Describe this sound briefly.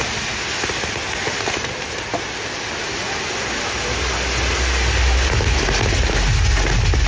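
Crackling fireworks: a dense, even crackle of many small pops, like rain.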